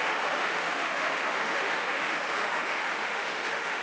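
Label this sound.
applause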